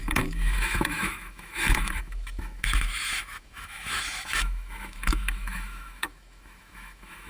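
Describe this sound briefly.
Snow shovel scraping and knocking as it pushes and throws snow on a wooden deck, heard through a camera mounted on the shovel: a quick run of sharp knocks and scrapes, easing off.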